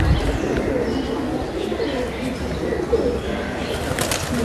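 Pigeons cooing around a feeder, with wings flapping near the end as birds take off.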